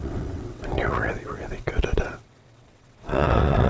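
A man's close-miked breathy whispering and murmuring, with two or three quick lip smacks near the middle. After a short pause, a loud, long breath out begins near the end.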